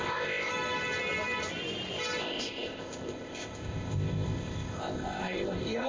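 A vehicle horn sounding one held blast of about two seconds, then a shorter toot, over a steady rumble of street traffic, with voices near the end.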